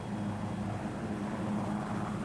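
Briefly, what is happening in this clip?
Helicopter hovering: a steady rotor and engine drone with a constant low hum. The sound changes abruptly a few times.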